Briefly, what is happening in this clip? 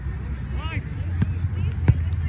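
Grass volleyball rally: sharp slaps of hands and forearms on the ball as players pass, set and hit, several times over.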